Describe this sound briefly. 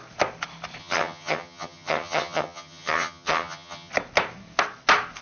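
Knife chopping garlic on a cutting board.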